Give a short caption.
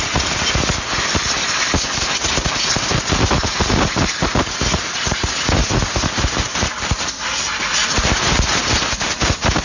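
High-pressure spray gun jetting at a wet diesel engine bay.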